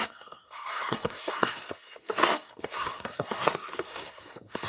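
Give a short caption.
Wooden hand slicer cutting shallots.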